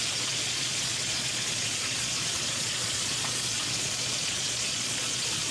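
Bacon-wrapped filets mignons sizzling steadily as they sear in hot olive oil and butter in a cast iron skillet.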